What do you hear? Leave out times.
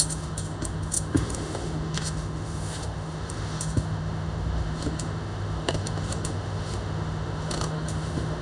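Small metal craft scissors snipping tulle netting and being handled, a scatter of light clicks and taps.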